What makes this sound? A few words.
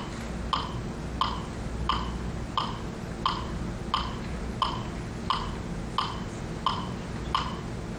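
clicks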